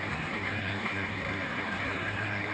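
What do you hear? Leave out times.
A racing kart's small flathead engine running steadily at racing speed, heard from onboard the kart with wind and road noise over the microphone.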